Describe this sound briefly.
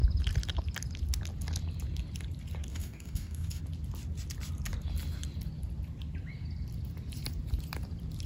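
Stray cat eating cat food: irregular chewing and biting clicks, close to the microphone, over a steady low rumble.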